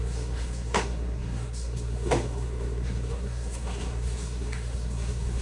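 A steady low hum with a few sharp clicks and taps, the loudest about a second in, near two and a half seconds and near the end: trading cards being flicked through and handled by hand.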